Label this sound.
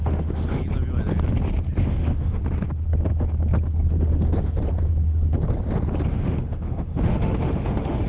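wind noise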